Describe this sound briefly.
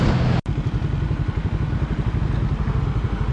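Single-cylinder 150-class motorcycle engine held at top speed, a steady high-revving note under wind rush.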